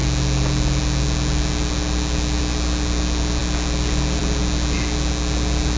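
Steady low electrical mains hum with a faint hiss: the quiet room tone of the sanctuary, with one faint click.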